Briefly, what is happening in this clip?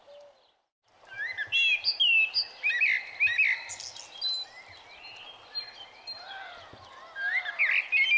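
Birds singing.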